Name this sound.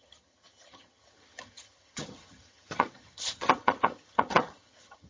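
paintbrush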